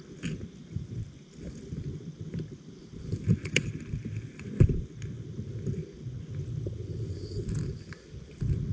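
Underwater sound through a GoPro's waterproof housing: a low, uneven rumble of moving water with scattered clicks. A sharp click comes about three and a half seconds in and a dull thump about a second later.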